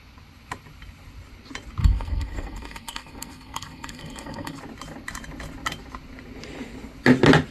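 Light, scattered clicks and taps of a screwdriver and small metal parts as a screw is fitted into a Lionel toy steam locomotive. There is a dull bump about one and a half seconds in and two sharper clacks near the end.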